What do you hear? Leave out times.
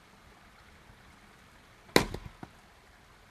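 An axe splitting firewood on a chopping block.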